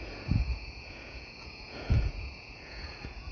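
Steady chirring of night insects such as crickets, with two dull low thumps about half a second and two seconds in.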